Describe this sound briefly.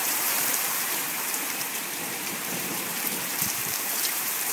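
Heavy rain falling steadily, a constant hiss with scattered ticks of drops striking.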